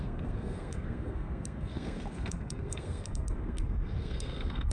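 Handling noise of a fishing rod and reel while a fish is played: a steady low rumble, with a quick run of sharp, irregular ticks about halfway through.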